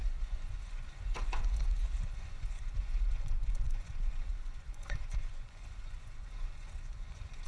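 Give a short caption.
A road bike rolling along a paved path, with wind rumbling on the microphone.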